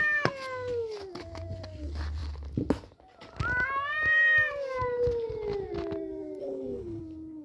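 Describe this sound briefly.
Two tabby tomcats yowling at each other in a standoff: six long, drawn-out wails, each sliding down in pitch, with short pauses between them.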